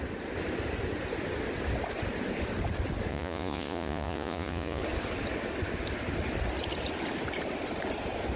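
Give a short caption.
River water running over a rocky bed, a steady rush.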